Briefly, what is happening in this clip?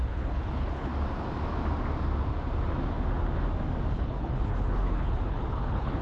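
Car driving: steady engine and tyre road noise with a low rumble.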